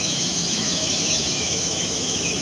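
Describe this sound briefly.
Evening outdoor ambience: a steady high insect trill, pulsing fast at times, with scattered short bird chirps over a faint low background noise.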